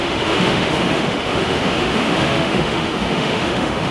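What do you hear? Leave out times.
Heavy rain falling on a car's windshield and roof, heard from inside the parked car.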